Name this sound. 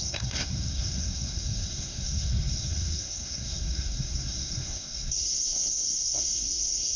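insects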